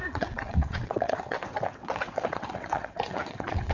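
Horses' hooves clip-clopping at a walk on a hard path, with people talking.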